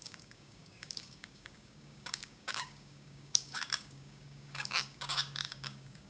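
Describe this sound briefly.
Parakeets pecking and chewing at bread, fruit and seed.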